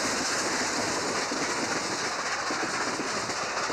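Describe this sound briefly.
Nickel Plate Road 765, a 2-8-4 Berkshire steam locomotive, approaching under steam.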